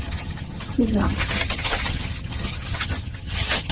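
Plastic wrapping crinkling and rustling as a wristwatch is unwrapped by hand, getting louder near the end, with a brief vocal sound about a second in.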